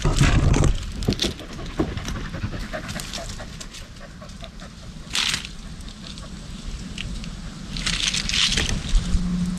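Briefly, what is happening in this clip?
A dog panting, with rustling in the brush and a few sharp snaps or clicks.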